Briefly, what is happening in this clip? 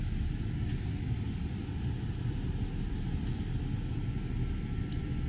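Steady rumbling air noise, with a faint steady high tone above it, from the 12 V Mabru reverse-cycle air conditioners (compressor and blower) running on battery power with shore power cut off.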